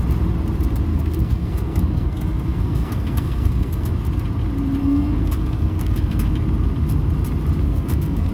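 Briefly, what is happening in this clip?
Loud, steady rumble inside the cabin of an Airbus A220 rolling down the runway after landing with its ground spoilers raised. The sound is wheel, airflow and engine noise blended together.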